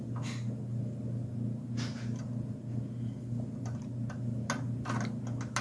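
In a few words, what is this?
hand tool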